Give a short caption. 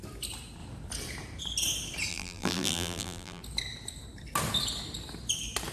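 Badminton doubles rally: a few sharp racket hits on the shuttlecock, with short high squeaks of court shoes on the hall floor between them.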